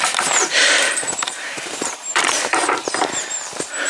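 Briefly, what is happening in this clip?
A heavy forged felling axe.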